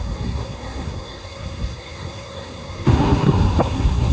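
Wind rumbling on the microphone of a phone carried on a moving bicycle. It turns abruptly louder and rougher about three seconds in, with a few short clicks after that.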